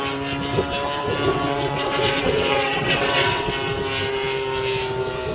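Gasoline engine of a large radio-controlled model airplane droning steadily overhead, its pitch shifting a little as the plane manoeuvres, with wind rumbling on the microphone.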